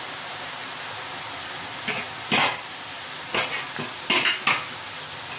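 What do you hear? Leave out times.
Besan sev strands deep-frying in hot oil in a metal kadhai, a steady sizzle.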